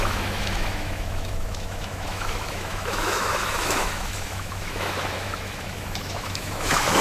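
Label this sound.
surf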